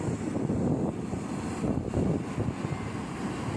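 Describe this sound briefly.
Private jet's engines heard from the ground as it climbs away after takeoff, a steady deep rumble, with wind buffeting the microphone.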